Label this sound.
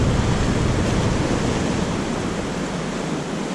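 ocean surf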